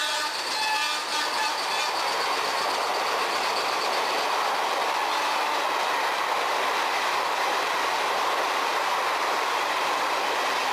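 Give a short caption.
Express passenger coaches rolling past at speed: a steady rush of steel wheels on rail.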